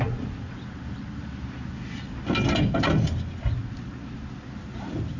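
Metal clanking and scraping from hands-on work inside a golf cart's engine bay: a single knock just after the start, then a loud cluster of clanks and scrapes about two and a half to three seconds in, over a steady low hum.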